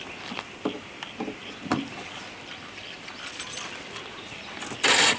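Bed leg supports of a slide-on camper being lowered and set in place: a few light clicks and knocks, then one short loud clatter a little over four and a half seconds in.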